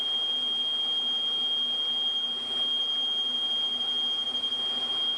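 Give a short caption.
Metal lathe running under a boring cut, a boring bar cutting inside the spinning workpiece and throwing chips. A steady high-pitched whine sits over the machine's lower hum throughout.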